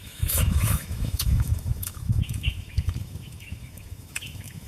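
A person slurping and chewing instant noodles, with wet mouth noises and small clicks, loudest over the first two seconds or so and then fading to faint chewing.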